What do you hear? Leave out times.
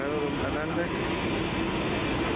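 Steady loud roar of aircraft engine noise at an airport.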